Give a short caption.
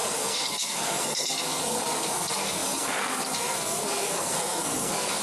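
Occasional metallic clinks and knocks of a ring spanner working the steel blade bolts inside a crusher's cutting chamber, over a steady rushing background noise.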